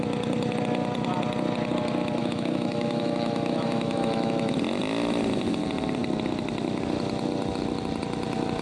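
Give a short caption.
Engine and propeller of a large radio-controlled scale Cessna 152 model airplane.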